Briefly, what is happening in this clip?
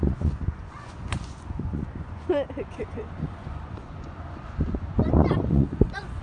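Low, irregular rumbling on a phone microphone, typical of wind gusts, with a few sharp clicks and scuffs.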